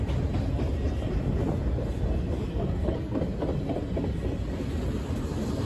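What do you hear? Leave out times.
Freight train of covered hoppers and tank cars rolling past close by: a steady, loud rumble of steel wheels on rail, with scattered clicks from the wheels.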